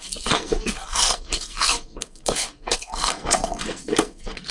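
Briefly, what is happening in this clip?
Close-miked crunching and chewing of fried chicken: irregular crisp crunches as the coated fried drumstick is bitten and torn, with chewing between bites.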